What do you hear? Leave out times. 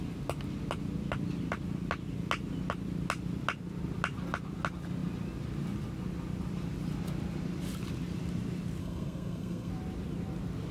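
Wooden stakes being driven into the ground with a wooden club.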